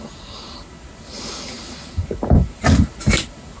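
A quiet sip and swallow of beer from a glass, with a soft breath out, followed about two seconds in by three or four brief, sharper sounds.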